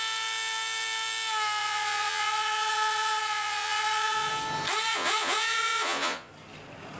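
Electric air pressure horn blaring a steady multi-tone chord for about five seconds, then breaking into three or four short wavering blasts that dip in pitch before cutting off sharply.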